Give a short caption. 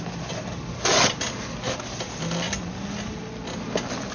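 Leather lace being threaded and pulled tight through the palm of a leather baseball glove.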